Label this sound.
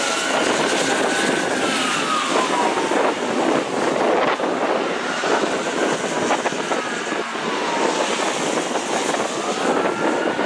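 fire truck siren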